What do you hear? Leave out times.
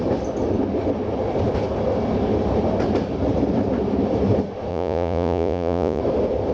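Passenger train coaches running along the track: a steady loud rumble of wheels on rails, with the clickety-clack of the wheels passing over rail joints.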